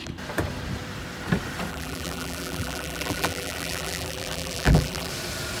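A car running steadily in the background, with a few light clicks and knocks and one loud, sharp knock about five seconds in.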